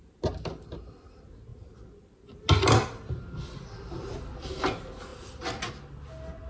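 Kitchen handling knocks on a countertop as cucumber slices are set on a wooden plate and the cutting board is lifted away: a few light taps, then one loud sharp knock about two and a half seconds in, then scattered lighter knocks.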